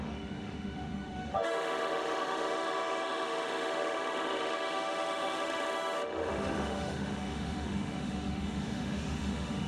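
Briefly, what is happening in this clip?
Leslie RS-5T five-chime air horn on GP11 locomotive 2003 blowing the grade-crossing signal: two long blasts, a short one.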